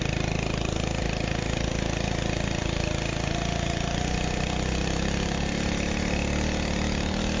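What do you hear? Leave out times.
The 79cc four-stroke engine of a Phatmoto Rover motorized bicycle, its governor removed, running steadily under load while being ridden.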